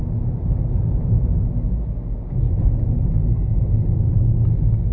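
Steady low rumble of a car driving in traffic, heard from inside the cabin: engine and road noise, getting louder about halfway through as the car picks up pace.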